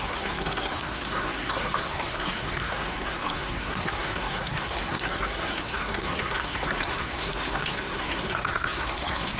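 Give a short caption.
Small resin tabletop water-wheel fountain: a thin stream of water trickling steadily from a faux-wood flume onto a plastic water wheel and into its basin, with small splashes.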